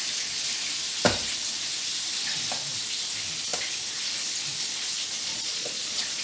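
Steady sizzle of hot oil frying. A sharp knock comes about a second in, with a few light clicks of a knife slicing a potato into a bowl.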